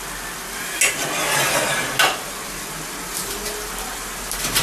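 Metal baking tray pulled out of a hot oven: two sharp metallic knocks about a second apart, with a faint sizzle from the roast pork and its juices on the tray. Light fork clicks on the tray near the end.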